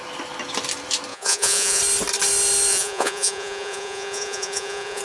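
Handling noise of the pan-tilt mount's hard plastic arm: scattered clicks and a scraping rub about 1.3 to 3 seconds in, then a faint steady hum.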